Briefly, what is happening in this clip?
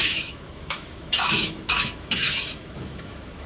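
A metal Chinese ladle scraping and clanking against a wok as the fried rice is scooped out.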